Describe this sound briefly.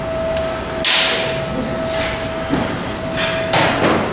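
Irregular knocks and bangs in a workshop, a dozen or so at uneven intervals, like hammering, over a steady high-pitched hum.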